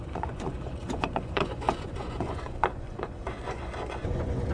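Anchor chain being hauled in, its links clanking irregularly as they come up the deck pipe and pile into the chain locker, over a steady deep hum of the hauling machinery.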